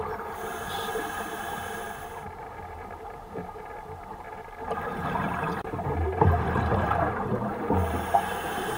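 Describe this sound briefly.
A scuba diver breathing through a regulator, heard underwater.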